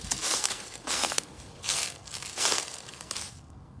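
Footsteps crunching through dry fallen leaves on a forest floor, about five steps at a steady walking pace.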